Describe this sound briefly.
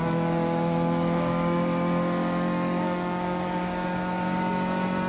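Peugeot 106 Group A rally car engine at full throttle, heard from inside the cabin, the revs climbing steadily through the gears.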